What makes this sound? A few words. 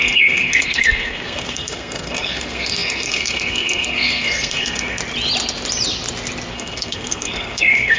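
songbird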